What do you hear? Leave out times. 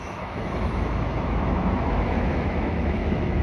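Express passenger train coaches rolling past along the platform, wheels on rail.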